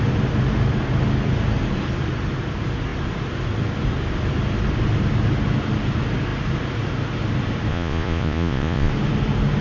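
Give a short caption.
Cabin noise of a New Flyer XDE60 diesel-electric hybrid articulated bus under way.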